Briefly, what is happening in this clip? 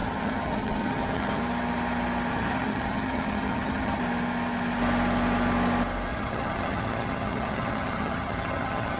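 NJ Transit GP40PH-2B diesel locomotive running steadily as it hauls its commuter train past and away.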